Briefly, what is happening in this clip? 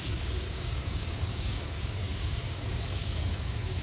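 Compressed-air spray gun with a gravity-feed cup spraying a coat of primer onto a car panel.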